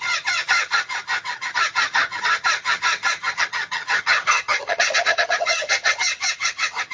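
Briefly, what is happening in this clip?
Laughing kookaburra calling: a long, rapid cackling laugh of many quick repeated notes.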